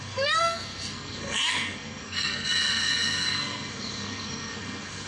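Young cat meowing: two short meows about half a second and one and a half seconds in, followed by a longer, steadier, quieter sound.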